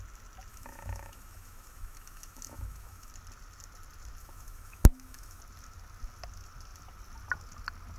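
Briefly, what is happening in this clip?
Underwater sound heard through a camera housing during a spearfishing ascent.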